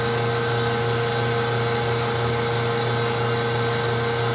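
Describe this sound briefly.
Propane filling station pump running steadily with a hum and whine while filling a BBQ propane cylinder.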